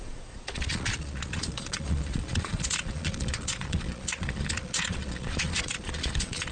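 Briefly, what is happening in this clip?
A 29 mm steel wrench clicking and rattling as it is levered on the plastic pressure-regulator knob of a small air compressor, trying to pull the pressed-on knob off.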